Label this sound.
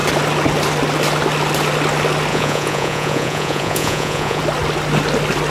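stream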